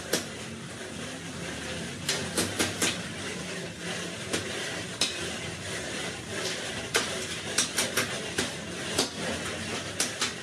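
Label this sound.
hammer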